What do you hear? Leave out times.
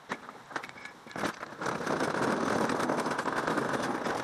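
Hand tools clinking and knocking against a metal tray and toolbox as they are gathered.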